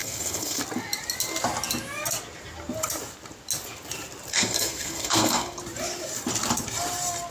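Sliced raw onions being dropped by hand from a plate into a steel bowl of marinating chicken: soft drops and a few light clicks of onion and plate against the bowl, most of them in the second half.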